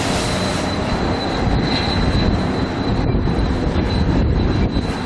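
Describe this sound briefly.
Narrow-gauge diesel locomotive running steadily as it hauls a passenger train slowly toward the listener, its engine a continuous low drone with a thin steady high whine over it.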